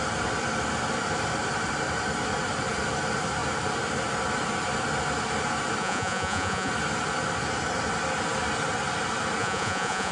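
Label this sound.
impact wrench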